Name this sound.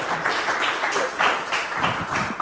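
applause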